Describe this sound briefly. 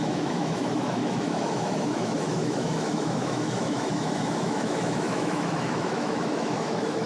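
Several centrifugal air movers (carpet-drying blowers) running together: a steady whir of fans over a low, even motor hum. They are drying out a house stripped after a flood.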